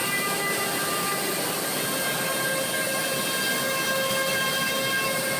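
Several Parrot AR.Drone 2.0 quadcopters flying together, their electric rotors giving a steady whine of several held tones that drift slightly in pitch, over a constant background wash of noise.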